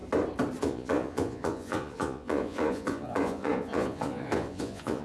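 Wooden pestle pounding in a mortar: steady, even thuds about three a second.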